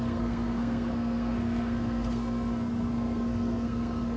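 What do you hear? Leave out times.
A steady machine hum at one constant low pitch.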